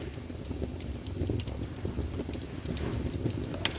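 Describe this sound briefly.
Fire crackling in a fireplace: a steady low rumble of flames with a few sharp pops.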